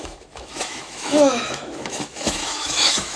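Packaging being handled and set down: rustling with several knocks and a couple of thumps, and a short vocal sound about one and a half seconds in.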